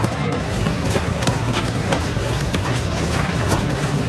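Running footsteps on paving, an even beat of just under three steps a second, with the jolts of a camera carried by a runner.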